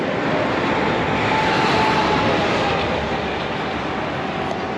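Heavy road-vehicle noise, swelling to its loudest about two seconds in and easing after, with a faint whine that slowly falls in pitch.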